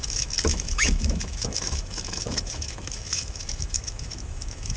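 A hooked pickerel thrashing on the line beside the kayak: a quick run of small clicks and taps, busiest in the first three seconds, then thinning out.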